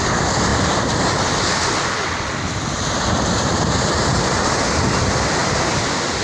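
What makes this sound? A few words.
sea waves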